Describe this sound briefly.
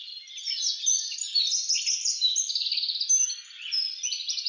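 Many small birds chirping and twittering in a dense, overlapping chorus, coming in waves with brief lulls; high and thin, with no lower sounds beneath it.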